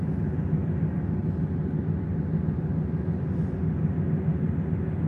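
Steady low rumble inside a passenger train carriage as the train moves slowly out along the platform.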